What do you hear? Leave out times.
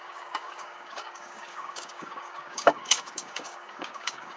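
Knocks, clicks and scrapes of household objects being picked up, set down and moved.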